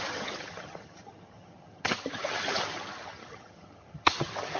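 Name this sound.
splash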